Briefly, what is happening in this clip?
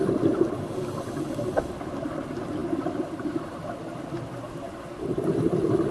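Scuba diver's exhaled breath bubbling out of the regulator, picked up underwater.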